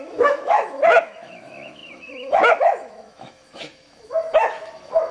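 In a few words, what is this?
dog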